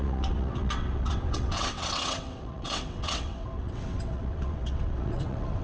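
Ratchet tightening a nut on a new bolt at an exhaust flange joint, the bolt head held with locking pliers: a run of metal clicks with a few louder rasping bursts around the middle, over a steady low hum.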